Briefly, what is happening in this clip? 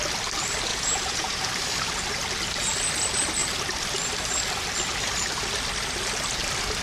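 Shallow stream running over stones, a steady rush of water, with faint short high-pitched chirps now and then above it.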